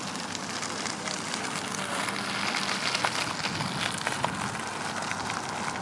Sales Canal
Canal, boats, pedestrians, bicycles.